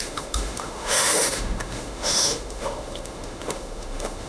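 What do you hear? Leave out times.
Biting and chewing of braised pig tail: a person's mouth working through soft, fatty meat, with irregular smacks and clicks spread through the chewing.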